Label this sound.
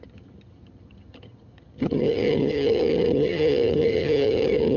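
dirt bike engine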